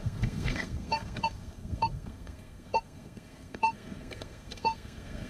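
AKA Signum MFD metal detector giving six short beeps at one steady pitch, roughly a second apart, after two dull knocks.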